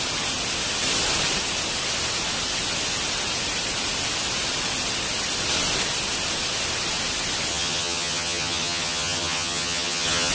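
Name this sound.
static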